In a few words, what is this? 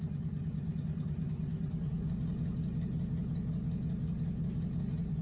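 car engine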